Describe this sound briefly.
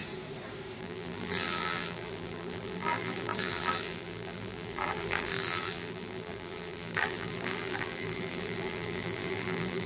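Automatic wood pallet nailing machine working: a steady hum broken by a string of short hissing bursts and knocks as its nail guns fire.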